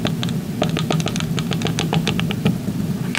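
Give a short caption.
Marker tip tapping on a glass lightboard while drawing dashed lines: a few single taps.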